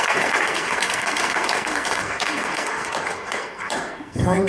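Applause from many people clapping, a dense patter of hand claps that thins out and fades away about four seconds in. A man's voice begins just after.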